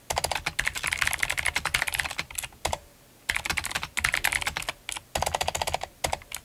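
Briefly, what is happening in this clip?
Fast, steady typing on a Dolch PAC 60 keyboard fitted with vintage Cherry MX Blue clicky switches: a dense run of sharp key clicks with a few brief pauses between bursts.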